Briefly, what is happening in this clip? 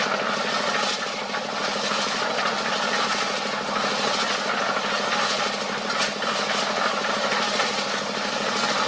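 A diesel-engine-driven drum cement mixer runs steadily. The engine's constant note sits under a continuous gritty rattle of gravel, sand and cement tumbling in the turning drum.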